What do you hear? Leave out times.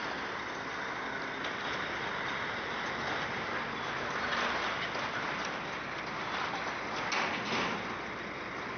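Heavy truck running steadily at close range.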